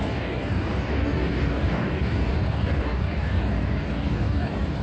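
Steady low rumble of outdoor city background noise, even throughout with no distinct events.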